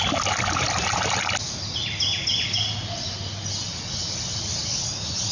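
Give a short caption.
Outdoor woodland ambience in three cut sections.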